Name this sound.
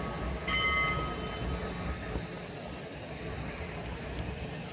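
steam locomotive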